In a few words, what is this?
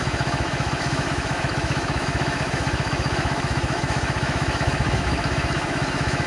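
auto-rickshaw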